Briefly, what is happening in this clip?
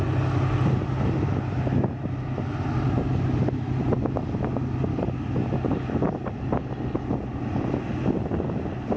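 Steady low engine drone of a Raketa hydrofoil running at speed on its foils, with wind buffeting the microphone in gusts.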